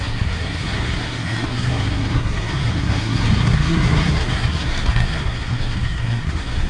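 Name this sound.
motorcycle engine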